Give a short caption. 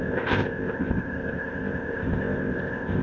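Steady, loud wind and road noise on a camera's microphone mounted low on the fork of a racing bicycle rolling fast over asphalt, with the tyre humming on the road surface.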